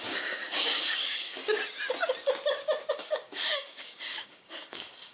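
A person laughing: a quick run of short, pitched bursts about two seconds in, then softer, scattered bursts.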